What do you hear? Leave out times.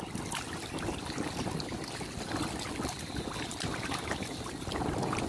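Shallow water sloshing and lapping around a person sitting in it, with wind buffeting the microphone and a few small splashes.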